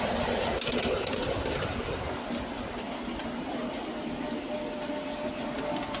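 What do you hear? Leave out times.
Miniature steam railway train running, heard from a passenger car.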